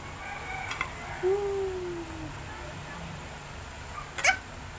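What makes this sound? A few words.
cat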